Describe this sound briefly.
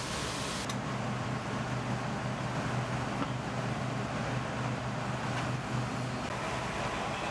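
Fire engines running steadily with a low hum.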